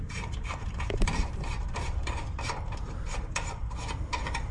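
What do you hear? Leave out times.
Metal clicks and scraping of a wrench working on an outdoor air-conditioner condenser's service-valve fittings, many short ticks and rubs.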